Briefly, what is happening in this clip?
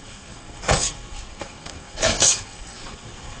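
Karate sparring strikes landing: about six sharp slaps of kicks and punches, spaced irregularly, two of them close together.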